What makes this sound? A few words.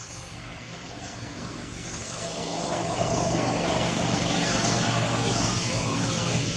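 engine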